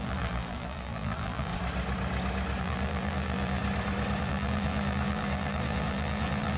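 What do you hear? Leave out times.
Clark G500-Y55 LPG forklift's propane engine running. Its pitch steps up for stretches while the hydraulics raise the mast and forks.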